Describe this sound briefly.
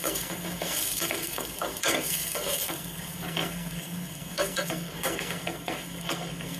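A spoon repeatedly scraping and stirring grated coconut, tomato and onion sautéing in a stainless-steel pan.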